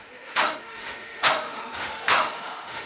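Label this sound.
chest beating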